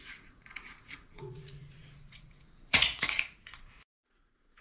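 Hand wrench working on the mounting bolt of an excavator boom work light: small metal clicks, then a burst of loud metal clanks about three seconds in, with insects buzzing steadily behind. The sound cuts off abruptly about a second later.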